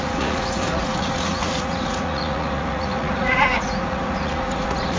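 Goat bleating: a short call near the start and a louder bleat about three and a half seconds in, over a steady hum.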